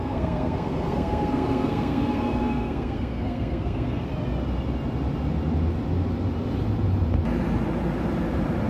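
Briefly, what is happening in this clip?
SEPTA Market-Frankford Line subway-elevated train rolling into the station with a steady rumble that echoes off the concrete structure.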